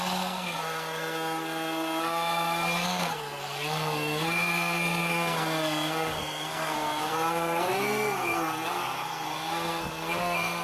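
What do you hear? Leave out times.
Two 2-metre Sebart Su-29 radio-controlled aerobatic model planes flying, their engines and propellers droning steadily with the pitch repeatedly dipping and climbing as the throttle changes through the manoeuvres.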